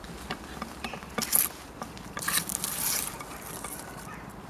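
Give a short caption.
Leaves and twigs rustling and scraping against a handheld camera as it is pushed through shrubbery. Scattered sharp clicks.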